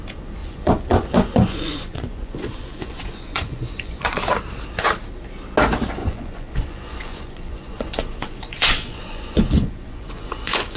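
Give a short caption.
Trading card packs being torn open and cards handled: a scattered series of sharp rips, crinkles and clicks of wrapper and card stock.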